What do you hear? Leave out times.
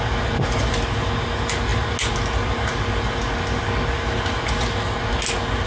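Light, scattered clicks and taps of small screws and plastic parts handled by hand as screws are set into a plastic GPS mast.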